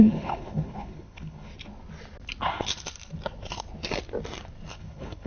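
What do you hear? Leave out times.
Close-miked sounds of someone eating fried chicken and rice by hand.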